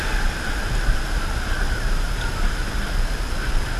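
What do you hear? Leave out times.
Water washing steadily along the hull of a gliding dragon boat, with wind rumbling on the microphone.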